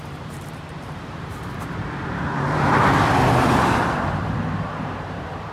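A motor vehicle passing by on the road: tyre and engine noise rises, is loudest a little past halfway through, then fades away.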